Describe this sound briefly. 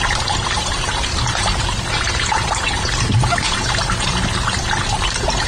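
Wild turkeys feeding, faint: scattered pecking, scratching and rustling in dry pine needles and leaves, with a few short soft calls.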